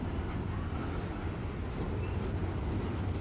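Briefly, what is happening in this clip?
Norfolk Southern coal train rolling past close by: loaded coal cars rumbling steadily over the rails, a continuous heavy wheel-on-rail noise.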